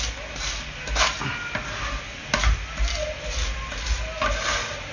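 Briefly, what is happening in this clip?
Cleaver knocking and scraping on a wooden chopping board while mincing garlic: irregular taps of the blade on the wood, with the minced garlic scraped and rubbed along the board.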